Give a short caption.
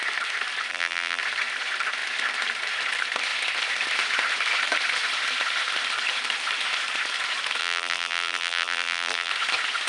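Squid pieces frying in hot oil in a pan: a steady sizzle with scattered small pops.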